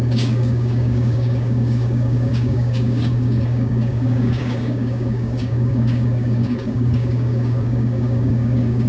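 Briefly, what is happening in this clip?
A steady low hum runs throughout, with a few light knocks and clicks from the wooden flat-pack TV console being handled.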